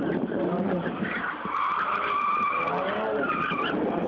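A car's tyres squealing in long, wavering screeches as it is driven hard through tight slalom turns, with the engine revving underneath.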